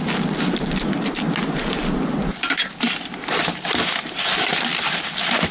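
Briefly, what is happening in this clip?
Rustling and crinkling of camping gear and backpack fabric being handled and packed, with many scattered sharp clicks and knocks.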